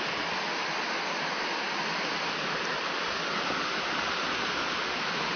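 Steady rush of shallow water flowing down a concrete spillway channel.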